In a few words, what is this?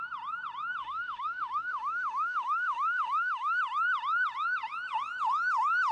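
police siren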